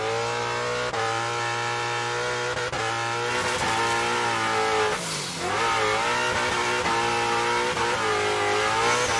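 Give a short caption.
Ford Mustang RTR drift car's V8 running at high revs, its pitch climbing and falling again and again through gear changes and lifts, with tyres squealing as the car slides.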